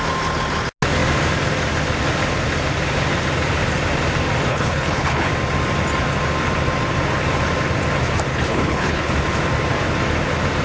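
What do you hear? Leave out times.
Semi-truck diesel engines idling steadily.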